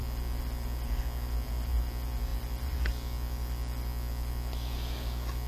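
Steady low electrical mains hum, with a faint click about two and a half seconds in.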